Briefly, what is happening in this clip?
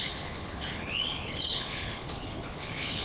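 Outdoor birdsong: a scattered run of short chirps and quick rising calls that keeps going.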